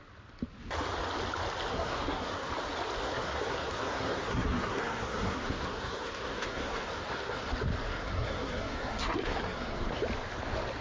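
Mountain stream running over rocks in a shallow riffle: a steady rush of water that cuts in suddenly about half a second in. One brief, louder knock comes about nine seconds in.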